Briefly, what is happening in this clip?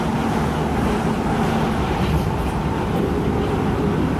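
Inside a Kawasaki/Kinki Sharyo C151 metro train running between stations: a steady rumble of wheels on rail and the car body.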